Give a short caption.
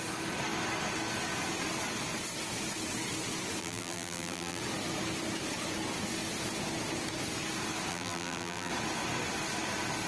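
Steady mechanical din of industrial sewing machines running on a garment factory floor, including a Yamato flatlock machine stitching a T-shirt's bottom hem, with a steady hum through it.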